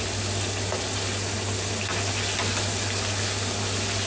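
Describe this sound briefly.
Chicken strips deep-frying in hot oil, a steady sizzle, almost done cooking. A few light clicks of a metal fork against the pan as the strips are turned.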